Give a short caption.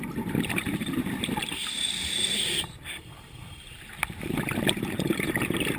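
Scuba diver breathing through a regulator underwater, heard through a camera's waterproof housing.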